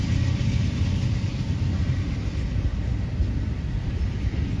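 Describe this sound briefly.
Union Pacific diesel locomotives hauling a double-stack container train pass close by.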